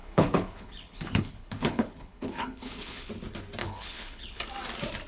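Irregular knocks, taps and rustles of small objects being picked up and moved about by hand, the sharpest knock about half a second in.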